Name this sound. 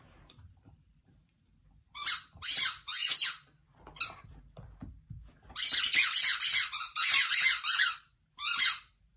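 squeaky toy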